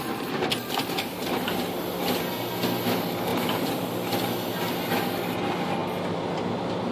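Surface-mount pick-and-place machine running: irregular sharp clicks over a steady mechanical hum. The clicks die away about five and a half seconds in, leaving the hum.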